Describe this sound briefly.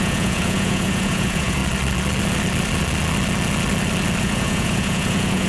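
Twin-turbo pro mod Mustang drag car's engine idling steadily and loudly, heard from inside the cockpit.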